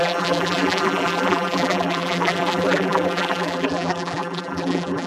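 Seawater rushing and splashing close up around a roosterfish held in the water at a boat's side to revive it. The noise is steady and eases a little about three and a half seconds in.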